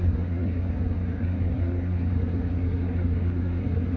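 A vehicle engine idling steadily: an even low hum with a constant higher tone over it.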